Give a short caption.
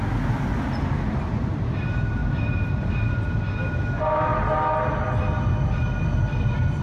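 CAF electric streetcar approaching, its drive giving a steady high whine that grows slowly louder.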